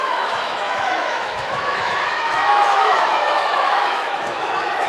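Crowd in a gymnasium talking and calling out during basketball play, with a ball being dribbled on the hardwood court.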